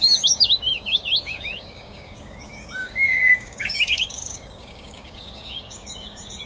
I spent the night in my van in this lay-by whilst out for a 3 day recording trip. I was woken by the birds around 4am so put my mic outside on a stand and lay back whilst the birds sang. Pearl MS-8 on a stand. Sound Devices MixPre 10T